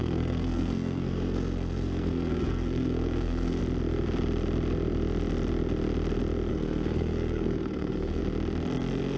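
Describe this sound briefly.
DLE 61cc single-cylinder two-stroke gasoline engine of an RC aerobatic plane running steadily in flight, heard close from a camera taped to the fuselage. Its pitch shifts a little as the throttle changes during the manoeuvres.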